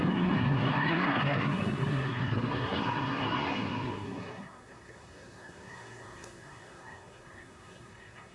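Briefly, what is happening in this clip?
A twin-engine propeller plane's engines drone with a steady low hum, pulsing slowly as the two engines drift in and out of step.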